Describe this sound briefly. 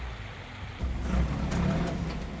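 Toyota LandCruiser 40-series engine revving in surges under load as it crawls over creek rocks, heard from inside the cab.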